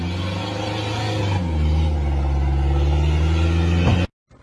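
SUV engine revving hard under load while it hauls a boat on its trailer up a muddy ramp. The pitch steps up twice in the first two seconds and then holds high and steady, until the sound cuts off suddenly near the end.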